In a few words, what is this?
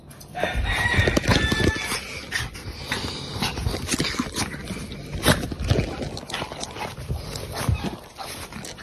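dog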